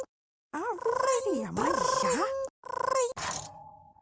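A person's voice imitating a ringing alarm clock with held, steady tones in several bursts, while a lower voice groans, sliding down and back up in pitch. A sharp hit comes about three and a half seconds in as the clock is slapped, and the ringing fades out.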